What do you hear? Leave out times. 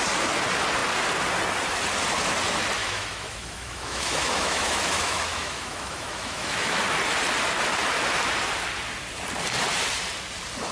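Shallow surf washing up over a sandy beach, the rush of water swelling and fading in several waves.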